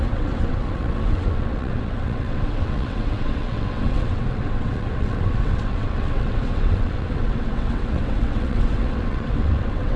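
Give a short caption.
Cabin running noise of a JR Shikoku KiHa 54 diesel railcar at about 65 km/h: a steady low rumble from its twin Niigata DMF13HS diesel engines, wheels and rails, with occasional faint clicks.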